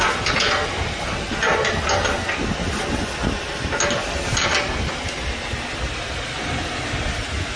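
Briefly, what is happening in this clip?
Chrome brass faucet fittings clicking and scraping against each other and the stainless steel sink as they are threaded together by hand: a few short metallic clicks over a steady low background rumble.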